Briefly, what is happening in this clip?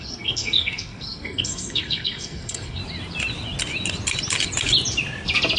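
Small birds chirping and trilling again and again, with a few light clinks of a metal spoon against a ceramic bowl.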